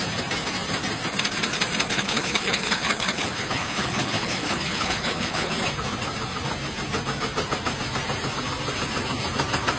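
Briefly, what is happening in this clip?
Rubber band cutting machine running, its blade slicing rubber tubing into rings with a fast, even mechanical clatter.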